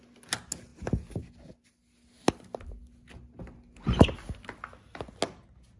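Sharp clicks and knocks from a door's lock and lever handle being worked and the door opened, along with bumps from a handheld phone being jostled. The loudest knock comes about four seconds in, over a faint steady hum.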